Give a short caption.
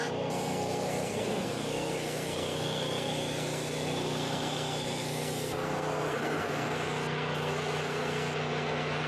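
Airless paint sprayer's motor-driven pump running with a steady hum.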